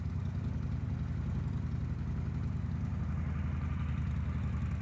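Two Harley-Davidson V-twin motorcycle engines idling together at a steady, even pace.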